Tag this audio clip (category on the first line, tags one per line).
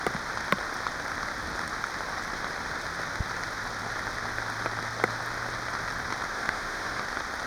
Soundscapes > Nature
soundscape
modified-soundscape
natural-soundscape
alice-holt-forest
sound-installation
Dendrophone
phenological-recording
weather-data
field-recording
raspberry-pi
nature
artistic-intervention
data-to-sound